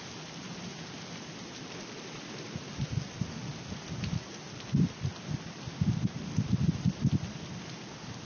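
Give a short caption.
Freezing rain falling steadily, a faint even hiss.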